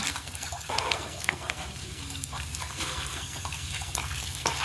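A mass of live deshi catfish squirming in shallow water: a busy, irregular wet splashing and slapping of bodies against each other and the water, over a steady low hum.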